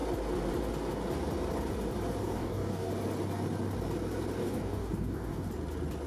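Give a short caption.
Predator 212cc single-cylinder four-stroke engine with a partial Stage 1 kit, running steadily at speed on a go-kart, with wind rushing past.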